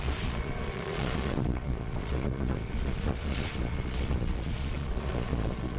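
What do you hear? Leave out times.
Small wooden motorboat running fast through choppy sea.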